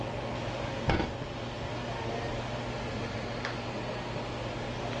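Steady hiss and low hum from a lidded stainless stockpot boiling on a glass-top stove, with one sharp knock about a second in and a fainter tick a couple of seconds later.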